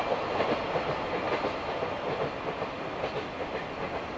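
Freight train's wheels clattering over the rail joints as it moves away, the sound slowly fading.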